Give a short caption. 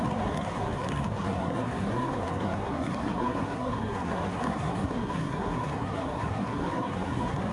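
Steady wind rush over the microphone of a camera mounted on a road bike moving at speed, mixed with tyre noise on asphalt. A steady tone runs through it.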